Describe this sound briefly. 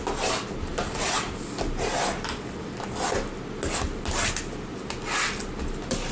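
Football trading card packs being torn open by hand and the cards handled: scattered quiet rips, crinkles and clicks.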